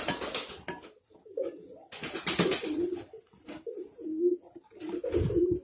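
Boiled palm-sugar syrup poured from a metal pot into a plastic bowl and stirred with a spoon, in several short noisy bursts of pouring and scraping. Behind it a dove coos over and over in low, wavering calls.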